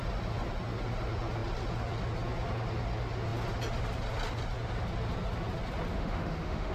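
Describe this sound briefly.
MSRTC bus diesel engine running steadily under way, heard from inside the driver's cab, with road and tyre noise.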